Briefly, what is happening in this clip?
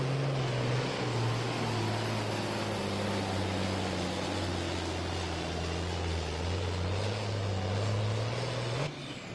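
Hot farm class pulling tractor's engine at full throttle, dragging a weight-transfer sled. The engine note holds steady.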